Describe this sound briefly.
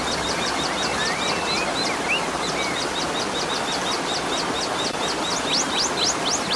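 Steady rushing water, like a waterfall, with birds calling over it.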